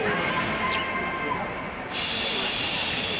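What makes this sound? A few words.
background noise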